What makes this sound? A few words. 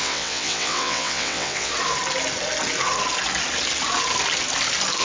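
water spout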